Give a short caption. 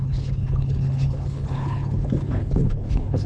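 A large largemouth bass being netted out of weedy water: a few sharp knocks and splashes.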